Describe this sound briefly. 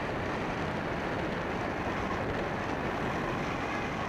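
Steady rush of wind over the onboard camera of an E-Uhu electric RC model glider in flight, with a faint tone that wavers up and down now and then.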